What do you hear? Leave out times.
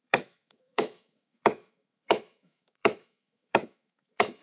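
A few scattered knocks over a steady hiss.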